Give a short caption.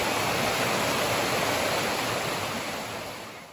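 Creek water rushing and splashing over rock slabs and boulders in small cascades.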